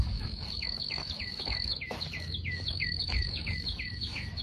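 Night-time outdoor chorus: a steady high insect trill under a rapid, even series of short falling chirps, about three a second. A soft low thump comes just after the start.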